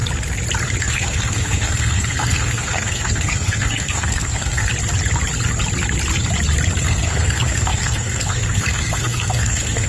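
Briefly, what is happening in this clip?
Shallow rocky stream trickling and splashing steadily over a low step of stones.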